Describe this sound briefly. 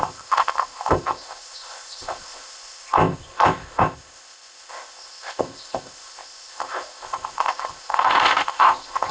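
A claw hammer drives nails into a wooden trim strip on a plank floor.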